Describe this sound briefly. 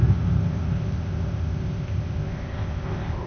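Hydraulic excavator's diesel engine running at a steady pitch while it digs, a low even hum.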